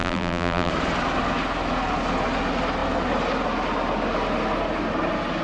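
Bell-Boeing CV-22B Osprey tiltrotor flying past in helicopter mode, nacelles tilted up: its twin Rolls-Royce AE 1107C turboshafts and proprotors run with a steady loud noise and a deep rapid beat from the rotors.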